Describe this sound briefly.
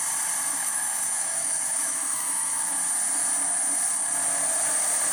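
Home-built bearing lathe cutting: a 3/4 hp electric motor spins a metal bearing through a rubber wheel while the cutting tool trims the bearing's rounded lip square. The cut gives a steady, high-pitched hiss over the motor's running.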